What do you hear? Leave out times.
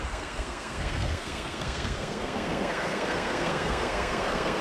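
Mountain stream rushing over rocks, a steady hiss of water that grows gradually louder.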